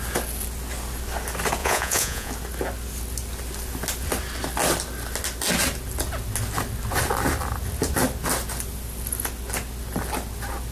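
A knife cutting and scraping at packing tape on a cardboard box, with irregular short scrapes and clicks over a steady low hum.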